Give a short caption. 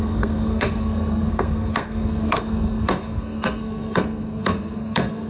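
Machete blade chopping into the fibrous leaf sheaths of a coconut palm heart, cutting away the hard outer leaves to reach the soft heart.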